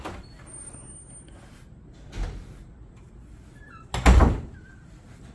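Entrance doors opening and swinging shut, heard as a few knocks and thumps, the loudest a heavy thud a little before four and a half seconds in.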